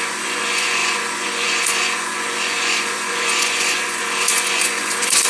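Electric power wire stripper's motor running with a steady hum. A sharp click comes about one and a half seconds in, and a flurry of small clicks and rattles from the wire being handled comes near the end.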